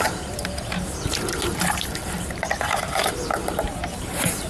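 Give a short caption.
Plastic being handled by hand.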